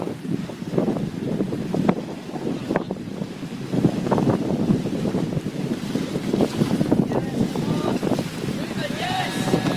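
Wind buffeting the microphone, with small waves washing in over the sand at the water's edge.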